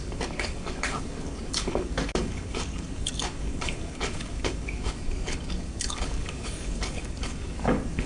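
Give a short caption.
Close-miked eating of chicken masala curry and naan: wet chewing and biting with many sharp mouth clicks and smacks throughout.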